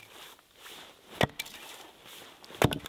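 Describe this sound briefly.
Hatchet chopping wood, splitting a short round into kindling on a log.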